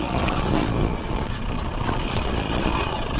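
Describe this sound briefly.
KTM 250 XC two-stroke dirt bike engine, revving up and down as the throttle is worked, its pitch rising and falling over and over.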